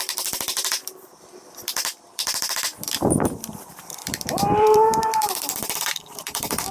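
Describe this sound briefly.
Claw hammer striking a nail punch to set finish nails down into a door threshold: repeated sharp taps in quick runs, with pauses between runs.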